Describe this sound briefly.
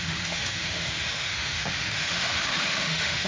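Outdoor street ambience.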